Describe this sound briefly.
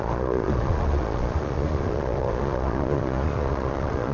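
Jet airliner on landing approach, a steady low rumble that swells slightly and eases off again.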